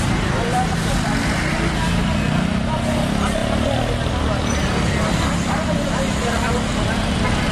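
Steady low rumble of a nearby motor vehicle engine running, with street voices in the background.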